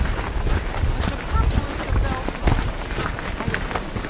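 Footsteps on a gravel trail, heard as a run of short clicks, with wind rumbling on the microphone.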